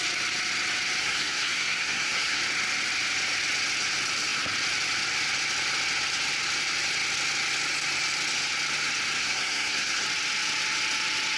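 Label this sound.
kart engine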